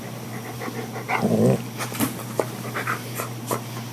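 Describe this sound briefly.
A large dog huffing and making mouth noises as it play-bites a person's hand.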